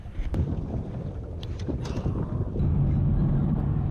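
Wind on the microphone out on a boat, with a few light clicks. About three seconds in, it cuts to the steady low drone of a car driving on the highway, heard from inside the cabin.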